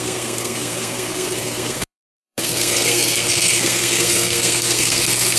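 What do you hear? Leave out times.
Chicken leg quarters sizzling in a Happycall double-sided grill pan, a steady hiss.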